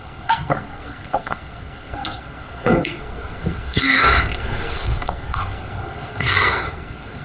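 Small clicks and gulps while drinking from a plastic water bottle, with a sharp knock about two and a half seconds in as the bottle is handled or set down. Two breathy exhales follow, the first louder.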